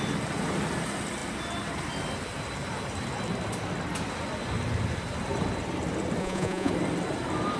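Amusement park ambience: a steady din with a low rumble that swells about four and a half seconds in.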